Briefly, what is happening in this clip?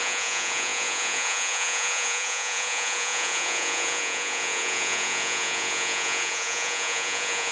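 Electric drill clamped in a stand as a homemade drum sander, its motor running steadily with a constant whine while the spinning sanding drum rubs along the edge of a wooden panel.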